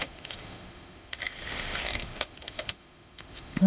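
Cardstock and small crafting tools handled on a desk: scattered paper rustles and light clicks, with one sharper click a little past halfway.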